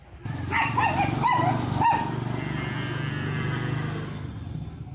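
A dog barks four or five times in quick succession about half a second in, over a long, low animal call that lasts about four seconds.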